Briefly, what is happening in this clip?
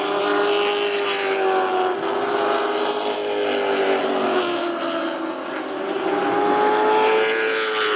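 Charger division stock cars running laps on a short paved oval, their engine pitch rising and falling over and over as they accelerate down the straights and lift for the turns, growing louder as they pass.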